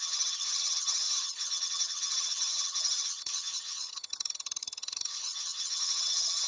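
A dense, high-pitched mechanical clicking and hissing texture with nothing deep in it, ticking rapidly around the middle and cutting off suddenly near the end.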